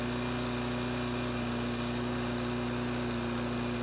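Briggs and Stratton Sprint 375 single-cylinder mower engine running steadily at an even speed, with no change in pitch, on its newly fitted replacement carburettor.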